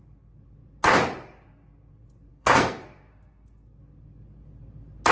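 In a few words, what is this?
pistol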